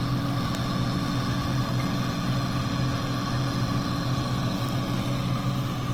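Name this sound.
aquarium pump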